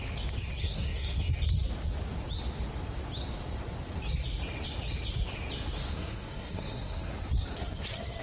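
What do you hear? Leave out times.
Outdoor insect and bird ambience: a steady high insect whine with many short rising chirps, and a few low thumps.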